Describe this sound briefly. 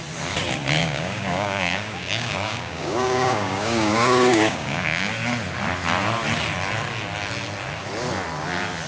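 Several 250cc motocross bikes racing past one after another, their engines rising and falling in pitch as riders throttle on and off through the corners.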